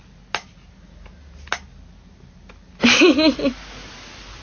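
Two sharp clicks about a second apart, then a short burst of a woman's laughter a little past halfway, the loudest sound here.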